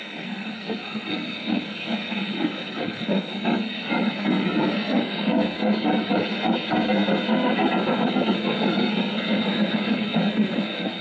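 Steam locomotive chuffing, a rhythmic run of puffs over a steady hiss of steam, growing louder over the first half.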